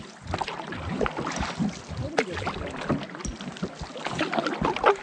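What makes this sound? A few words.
canoe paddle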